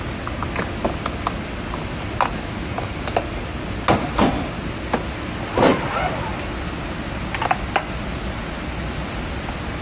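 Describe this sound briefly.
Scattered clicks and knocks of hard plastic parts on a children's ride-on electric car being handled, with a hand on its plastic wheel and frame, over a steady background hiss. The knocks come irregularly, a few louder ones with a short ring.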